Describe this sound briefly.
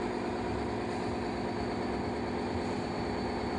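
Heavy truck-trial truck's diesel engine running at low, steady revs as the truck crawls over rough sand.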